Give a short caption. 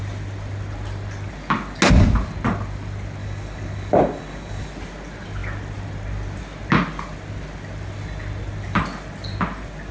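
Sharp knocks from a cricket bat during stroke practice.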